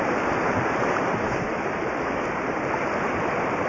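Steady rushing of rough, fast-flowing river water around a small boat, mixed with wind on the microphone.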